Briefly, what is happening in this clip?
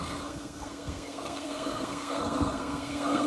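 Steady whine from the electric motor and geartrain of an Axial SCX10 II scale RC crawler as it creeps slowly up and over a rock, with irregular scrabbling and scraping from its tyres on rock and dirt.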